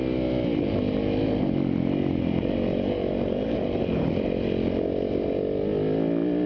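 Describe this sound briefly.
Off-road dirt bike engine being ridden hard, revving up and dropping back again and again as the rider works the throttle and gears.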